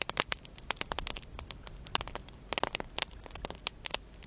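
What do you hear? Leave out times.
Kindling and bark catching from a lighter and crackling as they burn, with irregular sharp pops that come thicker as the fire takes.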